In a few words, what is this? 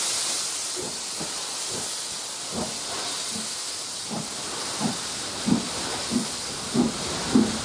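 steam locomotive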